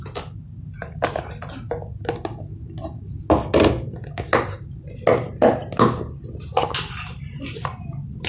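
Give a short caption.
Clear plastic food containers with clip-lock lids being handled, pulled apart and stacked: irregular clicks, knocks and plastic clatter.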